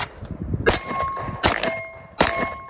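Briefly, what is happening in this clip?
A shot timer's start beep.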